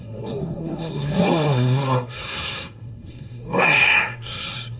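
A man's wordless groans and heavy breathing from the exertion of swinging heavy Indian clubs. A long wavering groan is followed by a hissing breath out, then a louder groan falling in pitch about four seconds in.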